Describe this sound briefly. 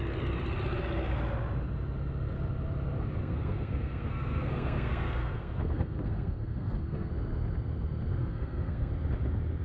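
Motorcycle engine running steadily at road speed with wind and road noise, heard from the rider's seat.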